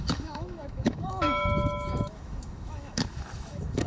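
Aggressive inline skates knocking on a concrete skatepark ledge: three sharp knocks, near the start, about a second in and after three seconds, as the skater lands and grinds a trick. Voices sound in the background, and a steady held tone lasts about a second in the middle.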